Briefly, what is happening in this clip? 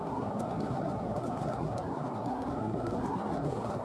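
Train running at speed, heard from an open window.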